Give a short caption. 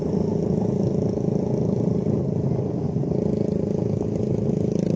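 Motorcycle engines running at a steady cruising pace, a continuous drone with road noise.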